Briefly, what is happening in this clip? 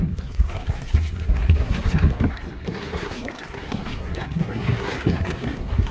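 Wind buffeting the microphone over water splashing and sloshing against a small wooden fishing boat at sea, in uneven gusts and slaps with no engine running.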